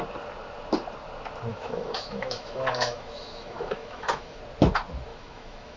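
Hard plastic toy vehicles and parts clicking and knocking as they are handled and sorted in a plastic storage tote: a scattering of sharp clicks, the loudest about four and a half seconds in.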